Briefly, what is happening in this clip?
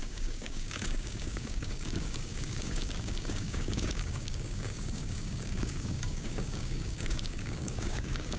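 Mountain bike riding fast down a dirt singletrack: wind rushing over the microphone, tyre noise on the dirt, and the bike rattling with frequent clicks and knocks.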